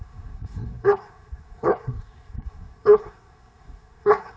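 A dog barking: four single, sharp barks about a second apart.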